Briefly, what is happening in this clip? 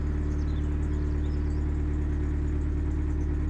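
Narrowboat's inboard engine running steadily at slow cruising speed, a low even hum that holds without change.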